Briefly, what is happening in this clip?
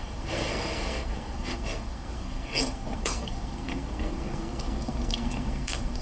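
A man slurping a forkful of brothy instant noodles and chewing them.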